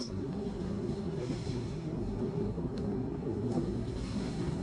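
Inside an X10 electric commuter train: a steady rumbling hum with a constant electrical whine, and two brief high squeaks, one near the start and one near the end.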